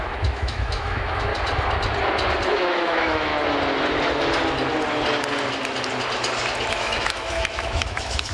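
Pilatus PC-9 turboprop aerobatic aircraft passing overhead, the engine and propeller note falling steadily in pitch over several seconds as they go by, over a low rumbling noise.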